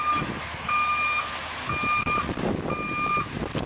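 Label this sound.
backup alarm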